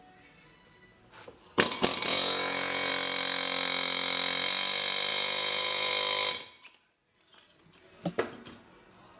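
Pneumatic air hammer with a long valve-guide driver running in a rapid rattle for about five seconds, driving a valve guide in a cast-iron Pontiac cylinder head. Its tone changes about halfway, and it cuts off suddenly. Two light metal knocks follow.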